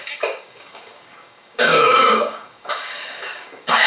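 A person burps once, loudly, for just under a second about two seconds in, right after chugging from a drink can.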